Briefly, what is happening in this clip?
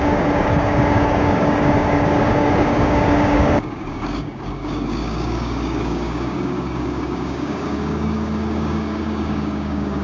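Ford TW25 tractor's diesel engine running steadily at road speed, heard close to the bonnet.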